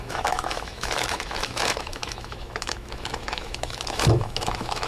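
Clear plastic bag crinkling and cardboard box flaps rustling as a boxed part is pulled out and unwrapped by hand, with one dull thump about four seconds in.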